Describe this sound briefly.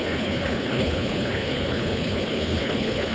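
BAC Jet Provost's Viper turbojet and the rush of air over the canopy, heard inside the cockpit as a loud, unbroken noise in flight.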